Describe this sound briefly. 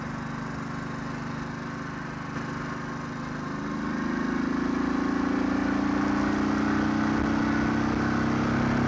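Royal Enfield 500 Electra X single-cylinder four-stroke engine pulling the bike along under way.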